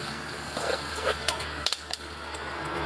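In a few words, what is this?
vehicle engine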